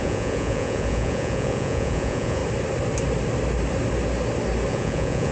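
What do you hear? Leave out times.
A Twin Beech's two radial engines at takeoff power as it climbs away.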